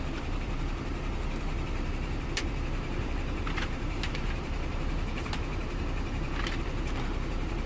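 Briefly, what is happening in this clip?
Samsung air purifier fan running on high, a steady rush of air, with a sheet of paper held in the outflow fluttering and crackling in scattered short clicks over a steady low hum.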